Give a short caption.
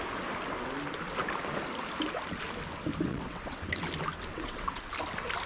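Sea water lapping and trickling against a rock cliff and a kayak hull, with many small splashes and drips scattered through.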